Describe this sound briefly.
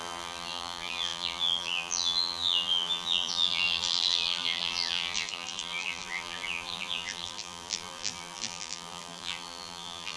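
Backyard birds calling and chirping, with scattered sharp clicks.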